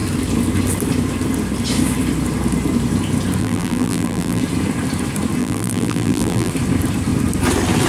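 Open wood fire burning under a lidded cooking pot: a steady low rush with scattered small crackles, and a sharper knock near the end.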